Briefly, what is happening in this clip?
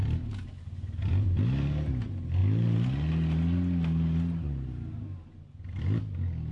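Off-road 4x4 engine revving in surges: it holds steady, climbs and drops again.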